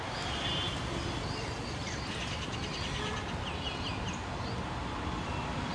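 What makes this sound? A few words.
outdoor ambience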